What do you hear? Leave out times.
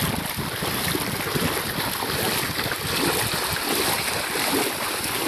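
Feet wading through shallow seawater: a run of irregular sloshing splashes as several people walk through the water, kicking it up with each step.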